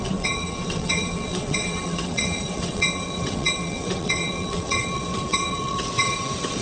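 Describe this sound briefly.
HO-scale Walthers Milwaukee Road Hiawatha passenger train running toward and past.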